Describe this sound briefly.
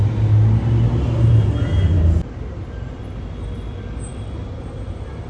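Busy road traffic with a low engine rumble, and vehicle horns tooting now and then.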